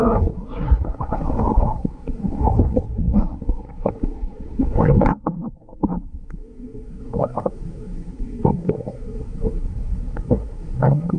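Lake water sloshing and gurgling through a perforated metal sand scoop as it is dug into the bottom and lifted out, with short clicks and rattles of gravel in the basket.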